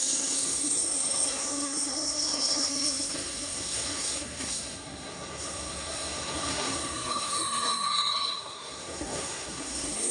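Train running on rails with its wheels squealing: several high, shifting squeal tones that swell and fade over a steady running noise.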